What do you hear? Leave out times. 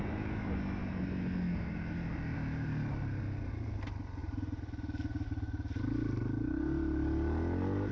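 2022 Yamaha TT-R230 dirt bike's single-cylinder four-stroke engine under way.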